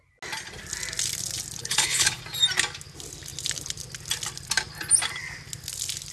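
Water running from an outdoor standpipe tap and splashing onto a concrete slab as a man drinks from the spout, with irregular splashes over a steady low hum. It starts abruptly about half a second in.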